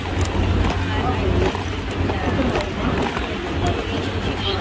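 Busy pedestrian street ambience: passers-by talking and footsteps, over a steady low rumble.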